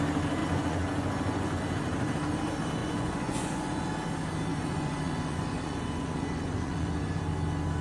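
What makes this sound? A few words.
tractor engine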